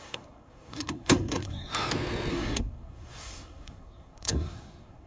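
Mechanical clunks and clicks of cockpit controls, with two heavier knocks and a short whir in between, then a loud hiss near the end.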